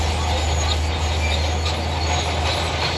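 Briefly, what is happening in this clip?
Bulldozer's diesel engine running steadily under load as it pushes a heap of stones off the bank, with a constant low hum and the scrape and clatter of rock sliding into the water.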